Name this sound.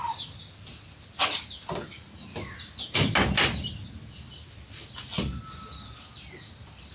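hammer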